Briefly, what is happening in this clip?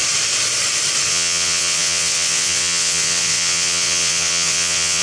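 Steady sizzling hiss of cauliflower, potato and chicken cooking in an aluminium pot.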